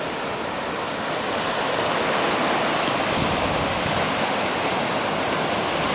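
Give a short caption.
Ocean surf breaking and washing up the beach: a steady rush that swells and eases as the waves come in.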